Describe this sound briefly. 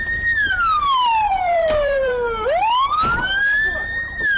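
Police car siren wailing.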